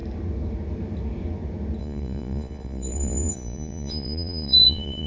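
Piezo speaker salvaged from a carbon monoxide detector, driven by a signal generator, sounding a single steady high-pitched tone. The tone drops in pitch in about ten distinct steps, from a squeal near the top of hearing down to a mid-high beep near the end.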